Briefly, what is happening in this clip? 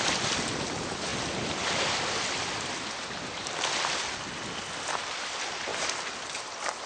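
Wind-driven waves from a choppy river washing against the bank, mixed with wind.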